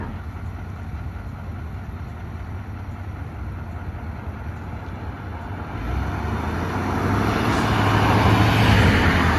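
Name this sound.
pickup truck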